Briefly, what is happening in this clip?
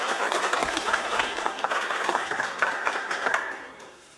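Applause.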